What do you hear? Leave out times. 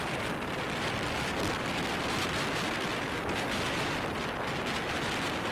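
Steady wind rushing over the microphone of a camera on a moving open vehicle, a dense even noise with road noise mixed in.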